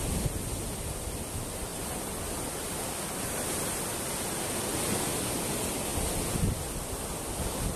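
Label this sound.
ocean waves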